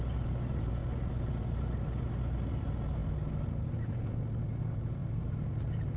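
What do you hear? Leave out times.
Steady engine drone and road noise heard inside a truck cab while driving.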